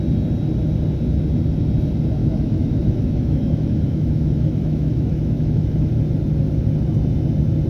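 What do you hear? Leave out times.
Jet airliner cabin noise heard from a window seat: a steady rumble of engines and airflow with a constant low hum.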